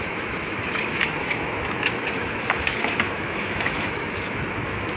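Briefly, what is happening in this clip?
A plastic-wrapped metal plaque being lifted out of its box: scattered light crinkles, taps and scrapes of the plastic wrap and box over a steady background hiss.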